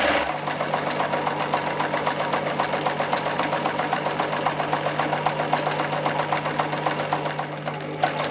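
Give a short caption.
Elna Stella TSP electric sewing machine stitching through thick layers of denim: the motor runs with fast, even needle strokes.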